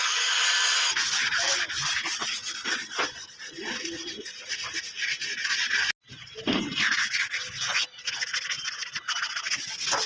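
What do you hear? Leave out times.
Sandpaper rubbed by hand over a truck's steel body panel.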